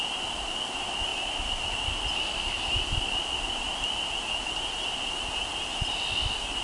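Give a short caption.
Spring chorus of frogs calling from a marsh: many overlapping calls blending into a steady, high-pitched shimmer.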